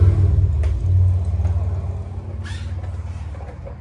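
A low, steady mechanical hum that fades away over the first two to three seconds, with a few faint clicks.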